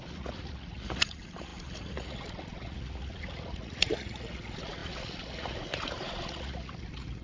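Wind buffeting the microphone with water lapping against breakwater rocks, as a steady low rumble and hiss. Three short sharp clicks stand out over it, about half a second in, near the middle and near the end.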